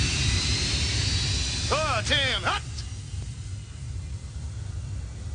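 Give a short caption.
Fighter jet engines running on a runway.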